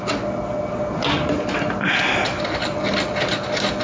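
Handling noise from a pyrography (wood-burning) machine: a sharp click about a second in and a short scrape about two seconds in, with a few faint ticks, as a burner pen's plug is fitted into the unit's front socket and the box is handled.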